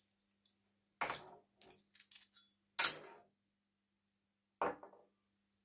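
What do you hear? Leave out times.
Hammer striking a steel pin punch to drive the pivot pin out of an old adjustable wrench held in a bench vise.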